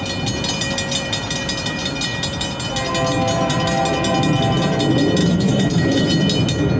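CSX AC44CW locomotive's Nathan K3LA air horn blowing a chord for the grade crossing; the chord changes notes about three seconds in and cuts off near the end. Beneath it the diesel locomotives rumble, growing louder from about five seconds as they approach working hard.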